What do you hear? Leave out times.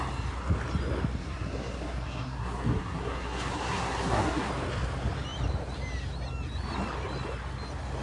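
Small Gulf waves lapping and washing onto a shelly beach.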